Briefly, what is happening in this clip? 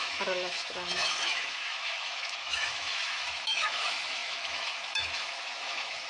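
Liver pieces sizzling in hot oil over high heat in a metal pot while a metal ladle stirs them, with several sharp clinks of the ladle against the pot.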